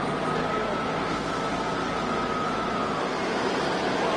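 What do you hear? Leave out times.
Northern Sprinter diesel multiple units running at a steady drone as the two units are brought together and coupled.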